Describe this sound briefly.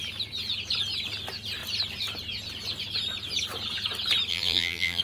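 A flock of young chickens peeping continuously, many short high-pitched calls overlapping into a constant chatter.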